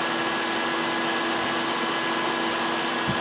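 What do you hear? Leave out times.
Small electric fan running steadily as it blows air through the fins of an aluminium transmission-cooler heat exchanger, a steady whir with a constant hum.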